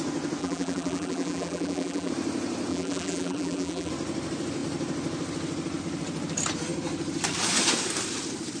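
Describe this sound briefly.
Engine of a concrete mixer running steadily under load.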